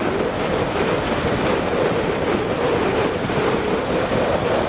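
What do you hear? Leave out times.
Riding wind rushing over the microphone of a BMW G650GS motorcycle under way.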